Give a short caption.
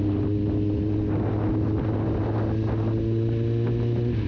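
Kawasaki Z750's 748 cc inline-four running through an Akrapovic exhaust with the dB killer removed, pulling away and working up through the gears. The engine note rises in pitch over several pulls, dropping sharply at each gear change.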